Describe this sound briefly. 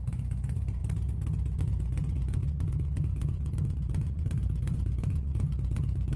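A 1997 Harley-Davidson Electra Glide Standard's Evolution V-twin idling steadily.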